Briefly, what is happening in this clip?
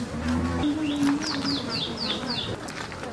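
A cow mooing.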